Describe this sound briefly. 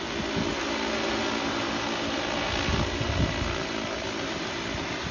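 Six-rotor agricultural spray drone hovering and flying, its propellers giving a steady droning hum, with low rumbling gusts of wind on the microphone.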